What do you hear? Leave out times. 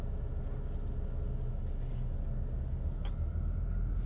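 Bus engine and road noise heard from inside the passenger cabin as the coach moves off.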